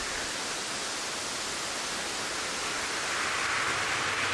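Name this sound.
noise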